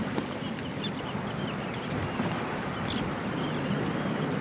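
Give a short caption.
Steady wash of sea and surf against a beach.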